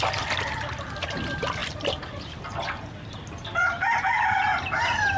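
A rooster crows once, loud and drawn out with a falling end, starting a little under four seconds in. Before it, water splashes and drips as a whole fish is rinsed in a metal basin and lifted out.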